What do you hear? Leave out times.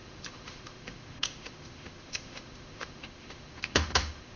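Eating sounds from a bowl of stew and rice: irregular sharp clicks of a metal spoon and chopsticks against a steel rice bowl and pot, with chewing in between.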